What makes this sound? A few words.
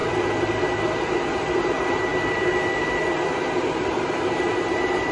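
machine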